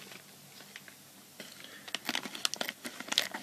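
Small plastic polybag of toy parts crinkling and crackling as it is handled and opened. It starts about halfway in, after a quiet stretch.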